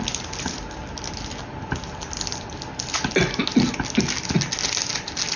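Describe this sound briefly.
Cellophane sleeve crinkling and rustling as it is slid off a cigar.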